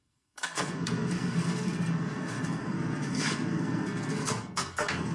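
Pipe-bending machine at work on a thin pipe: a steady motor hum starts abruptly about half a second in and cuts off just before the end, with sharp metallic clicks and knocks over it.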